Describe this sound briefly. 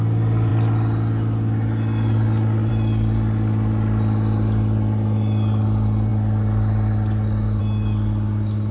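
Cessna 182T Skylane's single piston engine and propeller droning steadily as the plane climbs away after takeoff.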